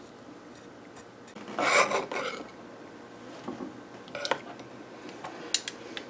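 Kitchen utensils worked on a plastic cutting board: a short rasping rush about one and a half seconds in, then a few light clicks and knocks of a knife and metal tongs being handled and set down.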